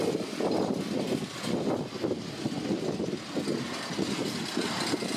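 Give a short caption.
Empty freight flat wagons rolling past on the rails, their wheels rumbling steadily and clattering in an irregular run of knocks.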